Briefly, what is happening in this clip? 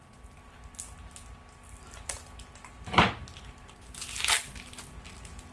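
Packing material crinkled and torn by hand while a parcel is unwrapped.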